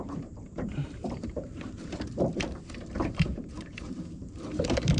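Irregular knocks and clatter of fishing gear being handled aboard a boat while tackle is searched for a worm rig, over a steady low rumble.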